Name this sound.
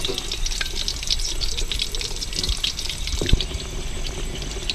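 deep frying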